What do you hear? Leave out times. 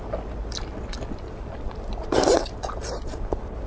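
Close-miked eating.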